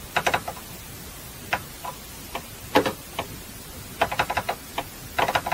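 Keys clicking on a TRS-80 Model III keyboard: short, sharp clicks in irregular bursts, some single and some in quick runs of several presses, as the keys are worked to play a game.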